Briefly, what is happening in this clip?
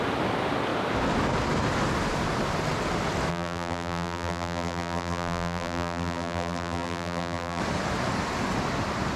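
Mountain stream rushing over boulders and through riffles, a steady rush of water.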